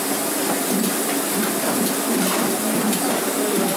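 Sheet-fed offset printing press running: a steady mechanical hiss and rumble of its rollers and sheet feed, with faint clicks recurring every half second or so.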